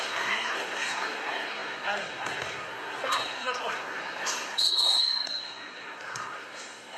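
Gym crowd and players' chatter with scattered ball bounces on the hardwood floor; about four and a half seconds in, a referee's whistle gives one short, high blast, the signal to serve.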